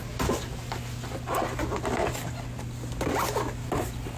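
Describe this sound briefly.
Cardboard hanger boxes being handled and straightened on a stack: scattered light knocks and rustles.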